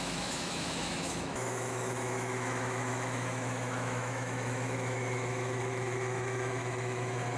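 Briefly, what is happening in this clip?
Industrial strip-line machinery with an induction heating unit running during post-weld annealing of steel strip: a steady loud hum with held whining tones.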